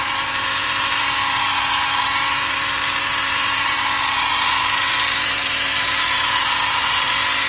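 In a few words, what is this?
heat gun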